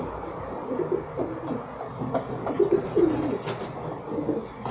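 Racing pigeons cooing in a loft, repeated low, wavering coos, with a few light sharp clicks among them.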